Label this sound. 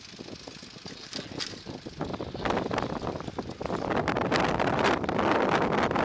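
wind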